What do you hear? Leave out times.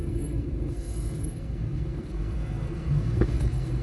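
Low, steady rumble of a car's engine and road noise heard from inside the cabin while creeping along in slow city traffic.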